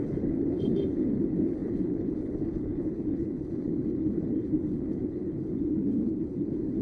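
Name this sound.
scooter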